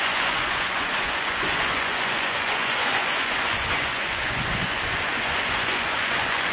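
Rain falling in a strong wind, a steady hiss, with gusts buffeting the microphone in low rumbles about four and a half seconds in.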